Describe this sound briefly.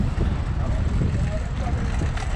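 Street ambience with a steady low rumble of traffic and wind on the microphone, as a car drives past.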